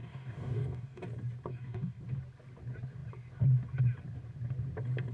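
Low, pulsing rumble of wind and water around a wooden longboat under sail, with scattered knocks, clicks and rope rustles from crew working the lines on deck as the lugsail is dipped for a tack, and one sharper knock near the end.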